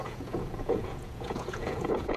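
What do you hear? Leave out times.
A northern pike thrashing and splashing at the water's surface as it is netted beside a small boat, with irregular knocks and thumps against the hull.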